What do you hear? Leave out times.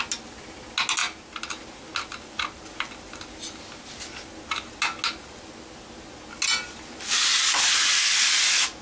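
A screwdriver driving the CPU cooler's mounting screws into the motherboard.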